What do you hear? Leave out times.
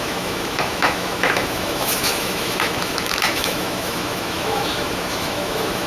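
Small plastic clicks and taps as a metal-and-plastic model starship and its clear connector piece are fitted onto a black plastic display stand.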